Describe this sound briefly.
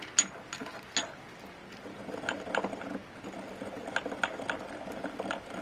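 Wood campfire under cooking pots.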